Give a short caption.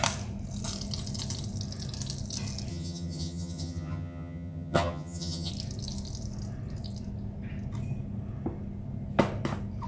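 Mayonnaise squeezed from a plastic squeeze bottle onto shredded cabbage and carrot: soft wet squirting and sputtering, with a few sharp clicks and taps from handling the bottle.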